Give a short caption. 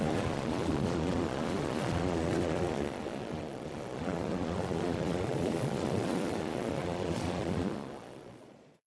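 Ocean surf: waves washing in and out.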